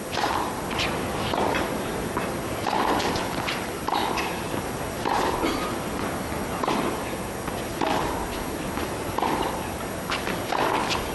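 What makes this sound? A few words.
tennis ball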